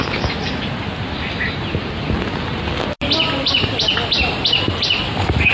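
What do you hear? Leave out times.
Outdoor ambience with a bird calling: faint chirps early.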